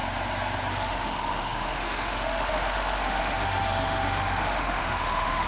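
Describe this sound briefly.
Heavy truck's diesel engine running steadily as a B-double (Superlink) rig manoeuvres in reverse, its level stepping up and down several times.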